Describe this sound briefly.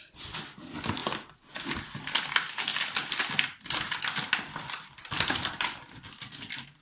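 Packing paper rustling and crinkling in irregular bursts as it is unwrapped by hand.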